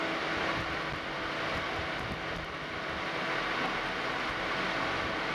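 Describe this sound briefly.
Nissan Xterra's engine running steadily under load as it crawls up a rock wall.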